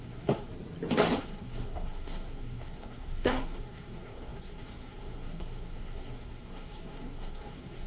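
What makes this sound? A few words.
spoon stirring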